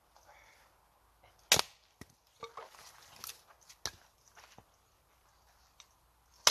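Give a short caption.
Small hatchet splitting firewood on a wooden chopping block.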